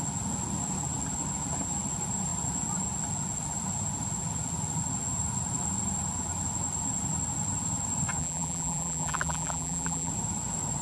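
Steady high-pitched insect drone over a low background rumble, with a few faint clicks about eight and nine seconds in.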